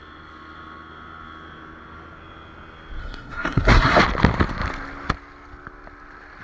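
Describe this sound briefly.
Towing speedboat's engine running steadily under a wash of water.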